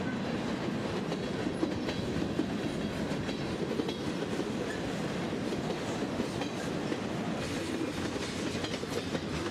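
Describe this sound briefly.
Freight train of covered hopper cars rolling past: a steady rumble of wheels on rail, with wheel clicks over the rail joints.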